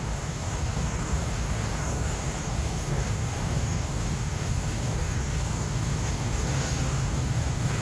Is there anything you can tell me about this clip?
Soundscapes > Urban
AMBTraf-Samsung Galaxy Smartphone, CU Traffic, During Thunderstorm, Nighttime, Cars, Trucks, Brakes, Honks, Passes Nicholas Judy TDC
A traffic during a night thunderstorm. Cars, trucks moving with horns honking, brakes, passing and thunder rumbling, quiet insect noise and rain throughout.